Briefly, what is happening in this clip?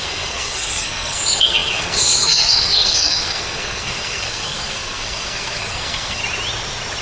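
Countryside ambience: a steady background hiss with birds chirping and calling on and off, short high calls coming in clusters.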